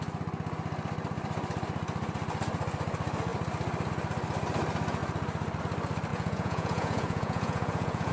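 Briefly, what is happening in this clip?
Engine of a remote-control tracked lawn mower running steadily as the machine crawls along, with a fast, even pulsing beat.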